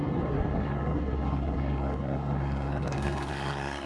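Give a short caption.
Tour helicopter's turbine engine and rotor running steadily.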